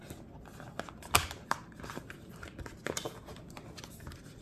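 Cardboard packaging being handled: a few sharp taps and scrapes as the white cardboard insert and the keyboard case are shifted in the box, the loudest about one and a half seconds in.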